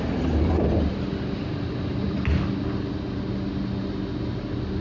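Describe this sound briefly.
Door-closing chime.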